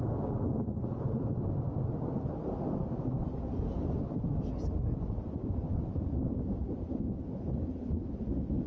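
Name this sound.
thunder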